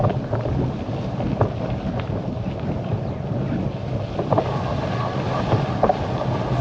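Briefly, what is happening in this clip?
Steady rolling noise from a bicycle riding along a tarmac lane, tyres humming on the road with wind on the microphone, and occasional sharp clicks.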